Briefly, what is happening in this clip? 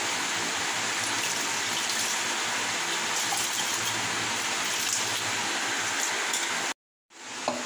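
Water pouring and splashing over raw rice in a steel pot as the rice is rinsed by hand, heard as a steady hiss.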